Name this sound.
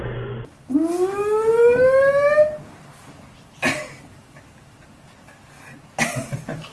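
baby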